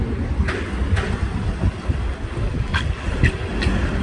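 Wind buffeting the microphone over the low sound of a car driving slowly past, with a few faint ticks.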